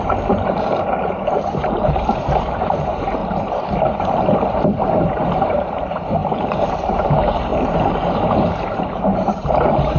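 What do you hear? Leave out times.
Sea water rushing and splashing along the hull of a Stealth 475 fishing ski as it is paddled downwind through chop, with frequent short splashes from paddle strokes and waves.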